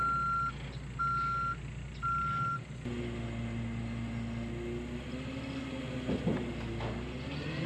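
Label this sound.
dump truck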